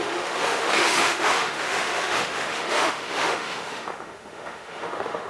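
Rustling and crinkling of an Outdoorsman Lab ultralight inflatable sleeping pad's nylon as a person rolls over on it. The noise comes in uneven swells, loudest while she turns, with fine rapid crackles near the end.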